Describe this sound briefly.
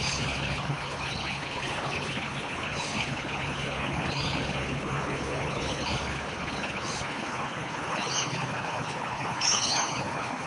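Birds chirping.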